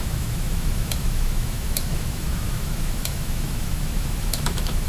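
About eight sharp clicks from a computer mouse and keyboard, scattered and bunched near the end, over a low steady hum.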